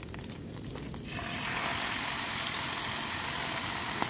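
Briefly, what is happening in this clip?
Sausage slices sizzling in a pan on a gas-canister camp stove, a steady high hiss.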